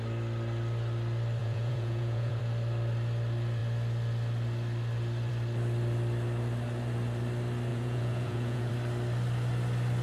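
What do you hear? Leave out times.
1997 Johnson 25 hp two-stroke outboard motor driving a small aluminum boat.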